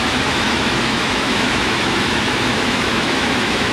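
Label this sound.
rumbling noise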